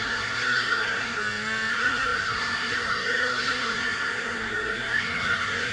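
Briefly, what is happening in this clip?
Snowmobile engine running under throttle as it climbs a snowy slope, its pitch rising and falling with the throttle.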